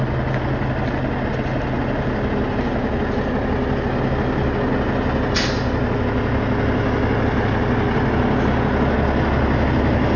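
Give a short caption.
Cummins ISX15 diesel of a Peterbilt 367 idling steadily, growing louder throughout.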